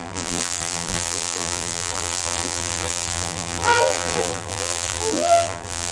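A cat meows twice, short pitched calls about four and five seconds in, the second rising then falling, over a pulsing hiss.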